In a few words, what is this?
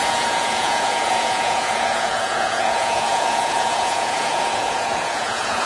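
hair dryer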